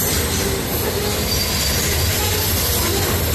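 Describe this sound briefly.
Loaded grain hopper cars of a long freight train rolling past: a steady low rumble with wheel clatter on the rails.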